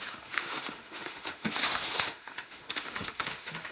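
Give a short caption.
Paper being ripped, crumpled and rustled as white wrapping paper is torn and pulled out of a cardboard box, in quick irregular rustles.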